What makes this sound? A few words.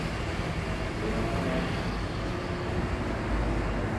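traffic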